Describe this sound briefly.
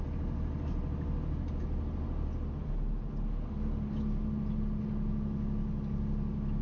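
Semi-truck's diesel engine running steadily on the road.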